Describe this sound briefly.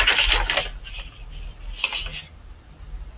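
Aged paper pages of a poetry album from around 1940 being turned by hand, rustling in a few bursts.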